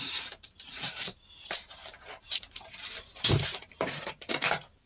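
Box cutter slicing packing tape on a cardboard box: a run of short scraping, tearing strokes, with a louder thump on the box about three and a half seconds in.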